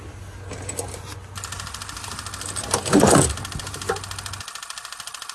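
A fabric curtain being drawn along its rail across a van's side window: a short sliding, rustling burst about three seconds in, over a fast, even ticking.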